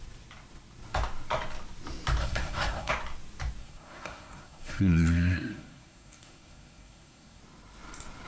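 Computer keyboard typing: a quick run of key clicks in the first few seconds, then a short low voiced grunt about five seconds in.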